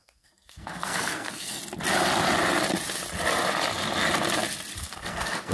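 Hands stirring a plastic tub of muddy snails mixed with groundbait, the shells crunching and rustling against each other, with one sharp click about two and a half seconds in.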